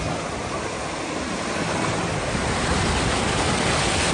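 Small waves breaking and washing in shallow sea surf, the rush of water growing louder through the second half.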